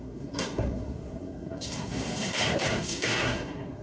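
Kitchen oven door being opened and a tray of baked cookies being taken out: a couple of sharp clicks about half a second in, then three louder noisy swishes in the second half.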